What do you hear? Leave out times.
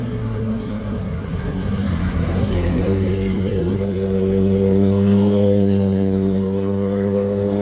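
Motorcycle engines on a hairpin bend.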